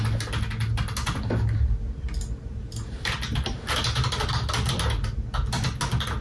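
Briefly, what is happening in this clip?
Typing on a computer keyboard.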